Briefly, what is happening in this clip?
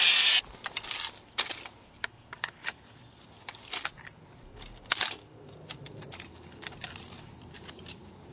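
Angle grinder spinning up and cutting notches into a steel foot-peg rod.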